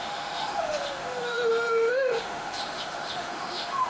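Small birds chirping in short, high notes over and over. About a second in there is one long drawn-out call, the loudest sound, which falls in pitch, holds, then lifts just before it stops.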